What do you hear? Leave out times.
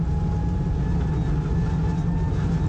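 BMW E46 Compact rally car heard from inside its stripped cabin, engine running hard on a gravel stage.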